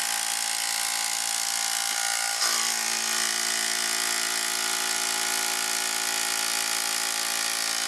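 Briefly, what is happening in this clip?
Handling knocks and clicks as a workpiece is set in a milling machine vise.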